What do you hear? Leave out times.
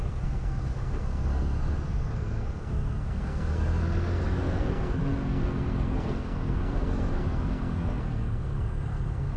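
Honda CT125 Hunter Cub's air-cooled single-cylinder four-stroke engine running on the move. Its pitch rises and falls several times as it speeds up and changes gear, over a steady low rumble.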